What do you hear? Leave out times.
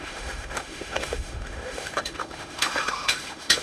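Metal pots and bowls clinking and scraping against each other as they are washed by hand in a plastic basin of water.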